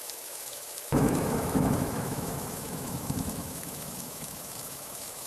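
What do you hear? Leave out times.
Thunderstorm: steady rain hiss with two rolls of thunder.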